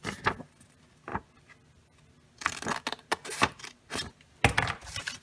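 Scissors snipping through paper in irregular short bursts, with a pause of about a second a little before the middle. Near the end the cut paper pieces rustle as they are handled.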